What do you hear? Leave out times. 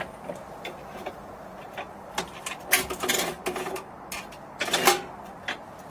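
Metal tube knocking and clicking as it is handled and clamped in the vise of an abrasive chop saw.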